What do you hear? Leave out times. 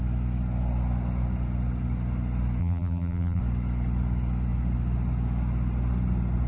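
Kubota KX121-2 mini excavator's diesel engine running steadily while the boom, arm and bucket are worked hydraulically.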